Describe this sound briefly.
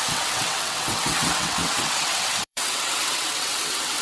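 Carpet-cleaning extraction wand with a hard-floor tile head working over a tile floor: a loud, steady rushing hiss of suction and spray.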